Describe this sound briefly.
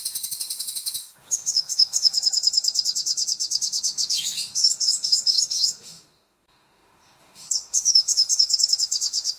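Cililin and sogon songbirds in a training recording.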